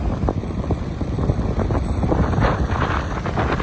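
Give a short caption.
Wind buffeting the microphone.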